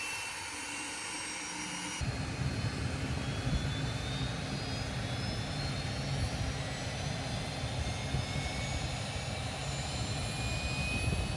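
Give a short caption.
Cessna Citation 501SP's Pratt & Whitney Canada JT15D turbofan engine spooling up, a whine that climbs slowly and steadily in pitch.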